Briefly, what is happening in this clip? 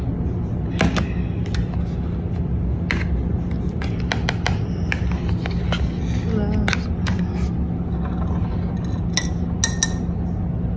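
Small boxes and items handled and set down on a hard tabletop: scattered sharp clicks and taps, a few in quick succession, over a steady low hum.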